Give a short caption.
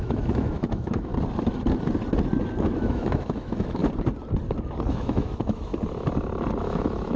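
Alpine slide sled running fast down a concrete chute: a continuous loud rumble and rattle of the sled on the track, with many sharp knocks through it.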